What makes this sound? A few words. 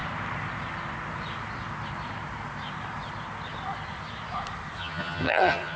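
dog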